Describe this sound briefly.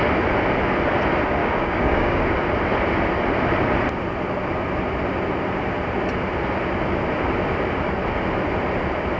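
Steady road and engine noise of a moving car.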